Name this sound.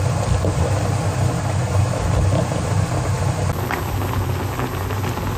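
frying pan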